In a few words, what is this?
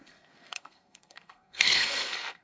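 cordless drill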